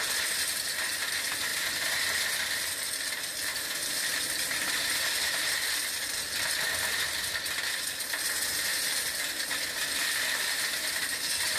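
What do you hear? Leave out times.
Kärcher industrial vacuum cleaner running steadily as its hose sucks up gravel and rubble, with stones rattling up through the hose.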